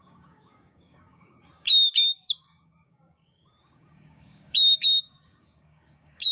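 Oriental magpie-robin (kacer) calling three times a couple of seconds apart. Each call is two quick notes that slide steeply down into a short held high whistle.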